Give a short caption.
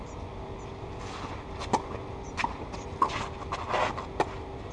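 Tennis rally on a clay court: a string of sharp racket-on-ball knocks at uneven intervals, with players' shoes scuffing on the clay between them.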